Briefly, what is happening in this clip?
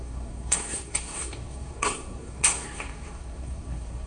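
Metal wok spatula scraping and clinking against a wok as chicken drumsticks and shiitake mushrooms are stirred.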